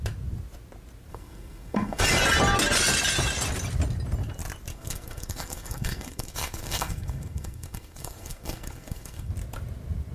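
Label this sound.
foil wrapper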